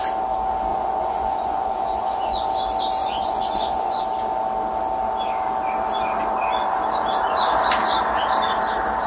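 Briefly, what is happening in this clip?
Small birds chirping in short repeated bursts over a steady electric hum from a 120 W submersible pump running in the sugar syrup.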